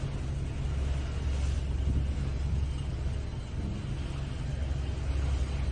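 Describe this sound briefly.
Low, steady drone of a ro-ro ferry's engines heard on deck while the ship is under way.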